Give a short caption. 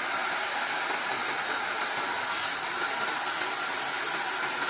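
Horizontal band sawmill with a 4 HP electric motor, running with its band blade cutting through a wood log. The cutting makes a steady hiss.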